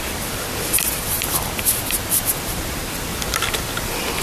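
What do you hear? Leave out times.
Scattered small clicks and scratchy rustles of a fleece dressing gown and the camera being handled close to a moving kitten.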